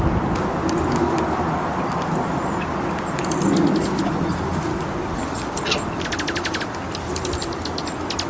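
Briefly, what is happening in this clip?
Starling calls: short high chirps and whistles with several clicking rattles.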